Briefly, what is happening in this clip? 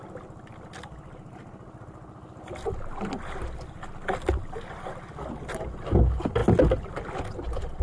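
Steady wind and sea noise aboard a small outrigger fishing boat, with a faint steady hum.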